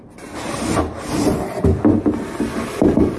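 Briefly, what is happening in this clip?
A cardboard shipping box and the white foam box inside it being handled, slid out and set down on a table.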